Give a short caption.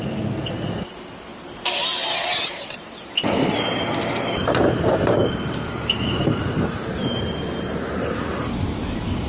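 Insects buzzing steadily at a high pitch.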